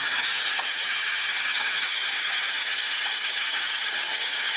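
Clockwork wind-up motor of a toy magnetic fishing game running, a steady high-pitched buzz as the turntable carries the plastic sharks round.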